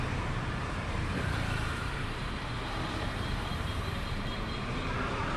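Engine and road noise of a moving red Thong Lo passenger bus heard from on board: a steady low engine drone under even traffic noise.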